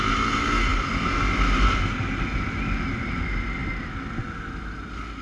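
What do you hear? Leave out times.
Motorcycle engine running under way with wind rush on the microphone.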